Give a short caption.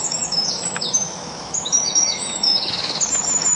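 Birdsong.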